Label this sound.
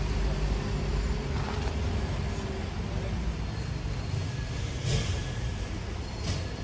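car engine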